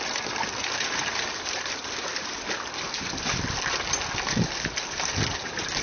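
Water splashing and sloshing in a plastic pool as dogs wade and jostle in it, with a thin stream of water pouring in.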